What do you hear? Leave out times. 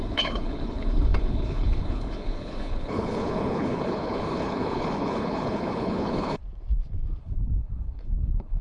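Small screw-on gas cartridge camping stove burning with a steady hiss.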